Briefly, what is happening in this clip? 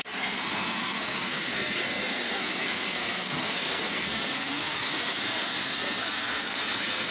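Steady rush of waterfall water, a dense even noise.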